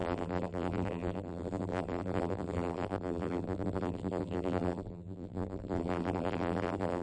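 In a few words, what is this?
wind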